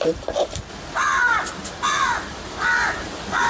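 A crow cawing four times in a row, starting about a second in.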